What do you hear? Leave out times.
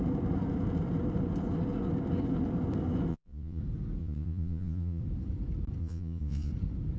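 Steady cabin noise of an Airbus A320 in flight, engine drone and rushing airflow heard from inside the cabin, with a faint steady hum.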